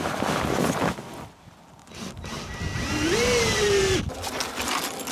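Ridgid cordless drill motor spinning up, rising in pitch and running for about a second before stopping, as it drives a washered screw to fasten the hive wrap to the wooden base. Rustling and handling noise comes first.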